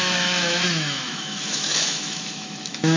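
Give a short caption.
Chainsaw running and cutting into trees, its pitch sagging and recovering again and again as the chain loads up in the wood.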